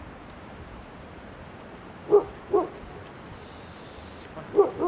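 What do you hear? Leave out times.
Short shouted calls, one to a few at a time in irregular bursts, from a ploughman driving his yoked pair of oxen at the wooden plough.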